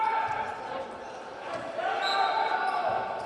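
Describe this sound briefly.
A basketball being dribbled on a hardwood court, bouncing repeatedly, with voices calling and shouting around the gym.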